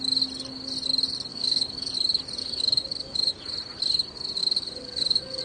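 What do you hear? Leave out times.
An insect chirping.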